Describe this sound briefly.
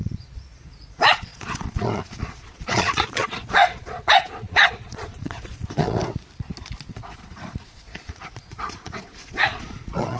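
Two dogs, a Hovawart and a miniature wire-haired dachshund, playing chase.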